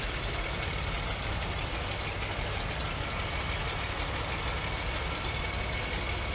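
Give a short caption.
Several antique farm tractor engines idling together, a steady engine rumble with no rise or fall in speed.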